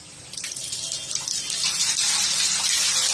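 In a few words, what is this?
running water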